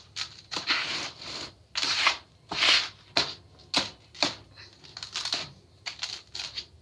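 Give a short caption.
Hands squeezing, crumbling and letting damp sand fall in a plastic tub: an uneven run of gritty crunching and rustling strokes.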